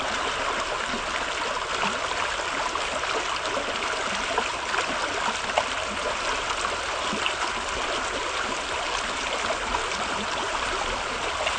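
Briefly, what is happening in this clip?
Shallow brook running steadily over rocks and pebbles, with water breaking white over a rock in a small riffle.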